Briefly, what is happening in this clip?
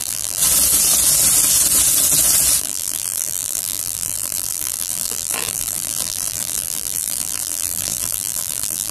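Flour-and-egg-coated pork chop frying in hot oil.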